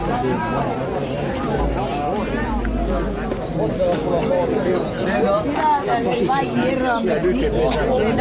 P.za mercato, Parabiago, Mercato del giovedì
Il mercato del giovedì mattina, luogo di ritrovo dei parabiaghesi. Il milanese si mescola agli altri dialetti e lingue straniere.
Parabiago Milan, Italy, 15 August 2006, ~11:00